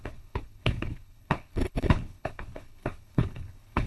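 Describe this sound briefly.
Drumsticks beating a steady rhythm on a bed and pillows used in place of a drum kit.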